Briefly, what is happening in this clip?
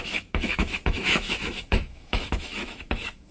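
Chalk writing on a chalkboard: quick scratching strokes and taps.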